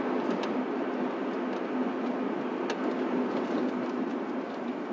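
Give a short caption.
Steady road and tyre noise of a car driving through city streets, heard from inside the cabin, with a faint steady hum underneath and a few faint ticks.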